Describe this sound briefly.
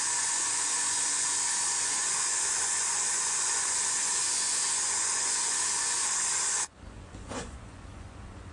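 Old bench-mounted motor running a spinning abrasive wheel.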